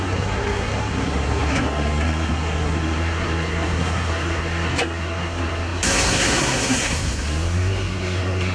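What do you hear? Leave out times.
Tractor engine running steadily, driving a trunk shaker clamped to an almond tree during mechanical almond harvesting.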